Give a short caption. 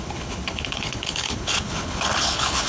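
A few quiet scissor snips cutting short slits up the score lines of a sheet of patterned paper, with light paper handling between the cuts.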